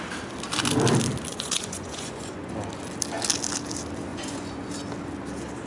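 Crisp tandoori roti being torn apart by hand, crackling and crunching, with a louder rustle about half a second in.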